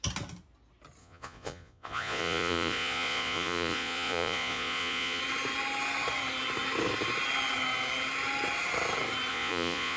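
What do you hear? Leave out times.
A Proctor-Silex electric hand mixer runs steadily, its beaters whirring through thick cream cheese batter in a stainless steel bowl and knocking against the bowl now and then.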